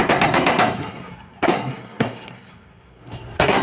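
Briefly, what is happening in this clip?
Machine-gun fire: a single shot.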